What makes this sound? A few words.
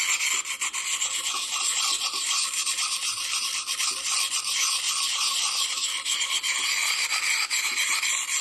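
sharpening stone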